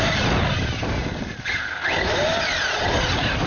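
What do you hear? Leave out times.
Onboard sound of an Arrma Fireteam 6S RC car driving, its 2050Kv brushless motor and drivetrain whining up and down in pitch as the throttle is worked, over a steady rumble and rattle from the tyres and chassis.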